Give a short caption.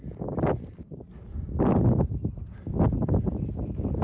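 Heavy wind buffeting on the microphone of a fast-moving camera, a loud rough rumble that surges and drops repeatedly, as it follows a mountain bike over a dirt jump line.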